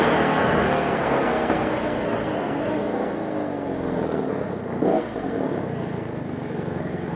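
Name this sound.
motorcycle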